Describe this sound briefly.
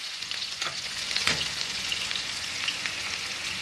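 Chopped onion, green chillies and curry leaves sizzling in hot oil in a nonstick frying pan while they fry toward light golden brown.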